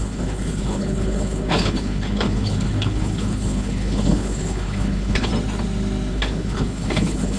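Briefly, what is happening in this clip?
LiuGong hydraulic excavator working its boom and bucket: the diesel engine runs steadily, its note shifting under hydraulic load.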